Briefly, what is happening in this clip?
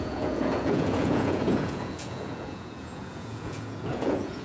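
Gakunan Railway 7000 series electric railcar running over jointed track, heard from inside the cab: wheels clacking over rail joints and points, with some wheel squeal.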